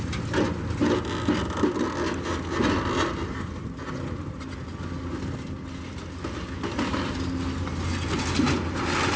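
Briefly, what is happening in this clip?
Demolition excavator working concrete rubble: its diesel engine runs steadily under a constant scraping and clatter of concrete and rebar, with several sharp knocks along the way.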